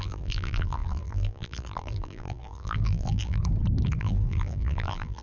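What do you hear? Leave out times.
Close-miked gum chewing: irregular wet smacks, clicks and snaps of the mouth and gum.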